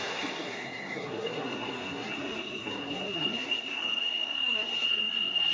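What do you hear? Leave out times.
Double-stack intermodal train led by GE ES44AC diesel locomotives rolling past on a curve.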